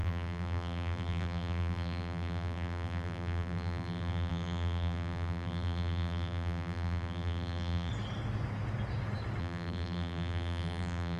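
Outdoor ambience: a steady low hum, with short high trilled chirps repeating every second or two.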